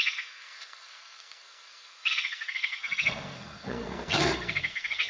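Jungle-style animal sounds: short bursts of rapid high chirping come every couple of seconds, and a big cat's roar begins about three seconds in and is loudest near the middle of its run.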